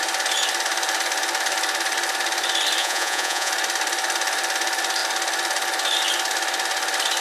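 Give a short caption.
Cine film projector running.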